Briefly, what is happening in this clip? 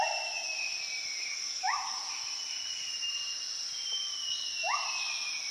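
Forest ambience: a steady high insect drone.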